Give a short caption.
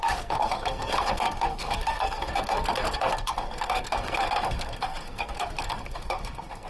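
Light metallic clicks, clinks and rattles of thin sheet-metal wood-stove parts being handled and fitted together: the chimney pipe and wire-mesh guard.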